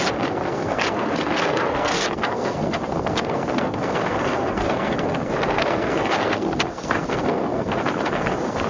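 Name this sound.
rain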